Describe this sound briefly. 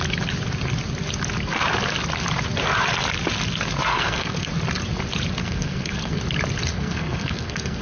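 Hands squeezing and kneading a wet mixture of raw fish roe and herbs in a pan.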